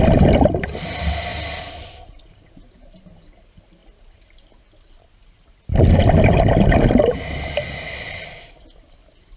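A scuba diver's regulator breathing underwater: two breath cycles about six seconds apart, each a loud bubbling rush followed by a softer hiss.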